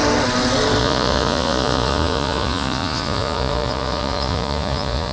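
Heng Long Atlantic radio-controlled model yacht's electric motor whining as the boat runs across the water, its pitch shifting up and down with the throttle, over a steady low rumble.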